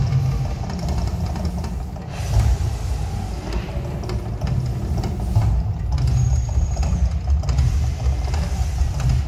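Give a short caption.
Man-made volcano show erupting: a deep, continuous rumble that swells and eases, with the rushing noise of its gas flame jets.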